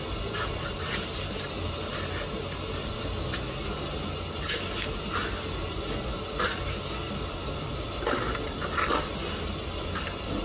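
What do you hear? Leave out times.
Hand trowel scraping and smoothing wet concrete patched into a floor slab, in short, irregular strokes.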